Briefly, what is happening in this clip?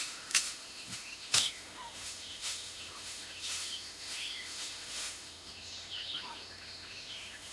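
Forest ambience: small birds chirping on and off over a faint steady high tone.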